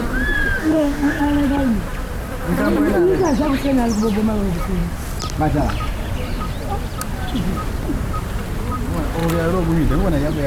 Sebungwe River Mouth, Simatelele, Binga, Zimbabwe - Ambience near the new fish pond
Ambience at our arrival near the new fish pond build by the Tuligwazye Women's Group. Zubo Trust has been supporting the women in this new project.